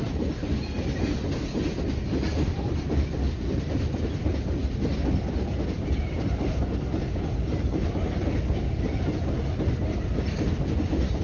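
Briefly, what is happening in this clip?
Long freight train of ore gondola wagons rolling past: a steady rumble of steel wheels on rail with scattered clicks from the wheels and rail joints.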